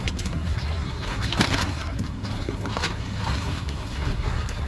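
River water sloshing and lapping against the rocky bank over a steady low rumble, with a brief splash about one and a half seconds in.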